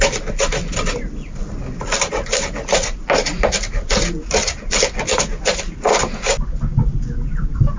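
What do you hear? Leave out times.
Knife chopping food on a cutting board.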